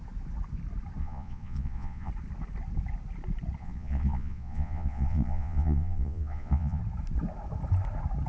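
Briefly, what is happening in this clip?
Underwater sound picked up by a GoPro in its waterproof housing: a muffled low rumble of water moving around the housing, with gurgling and bubbling as the swimmer moves.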